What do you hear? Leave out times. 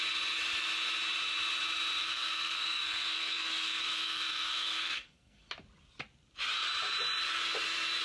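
Cordless drill running at a steady speed with a high whine, spinning a magnetic separator wand through black sand on a plastic tray.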